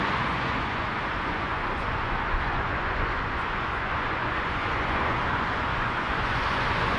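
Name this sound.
jet engine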